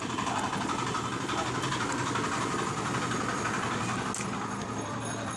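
Steady background rumble of traffic and engines, with a single sharp click about two-thirds of the way through.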